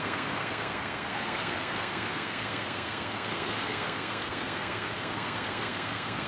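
Steady, even hiss of recording noise, with nothing else heard through it.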